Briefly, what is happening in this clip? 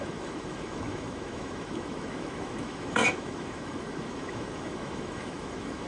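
Chef's knife cutting garlic cloves on a wooden cutting board: a few single cuts early.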